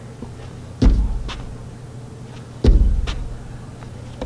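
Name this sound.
glass door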